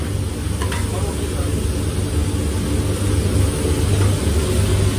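Sliced mushrooms and meat sizzling on a flat-top steel griddle, with a metal spatula clacking on the plate once about half a second in, over a steady low rumble.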